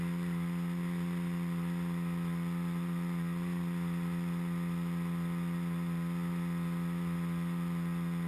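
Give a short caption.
Sig Four Star 60 RC airplane's .90 four-stroke nitro engine running steadily in flight, heard from on board the plane.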